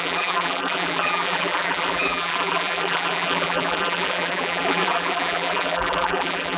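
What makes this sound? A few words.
waves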